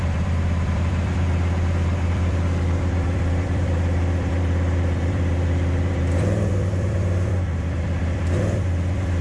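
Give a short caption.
Older pickup truck's engine and exhaust droning steadily while cruising on the highway, heard from inside the cab.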